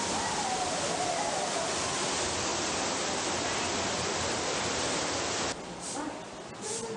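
Steady rushing of water from an artificial waterfall in a cave walkway, a loud even hiss that stops suddenly about five and a half seconds in, with faint voices over it.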